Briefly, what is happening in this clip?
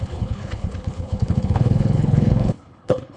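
Small motorbike engine running as it comes along the road, growing louder.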